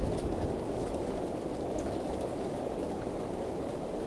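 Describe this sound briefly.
Steady rain falling, an even hiss with scattered faint drop ticks.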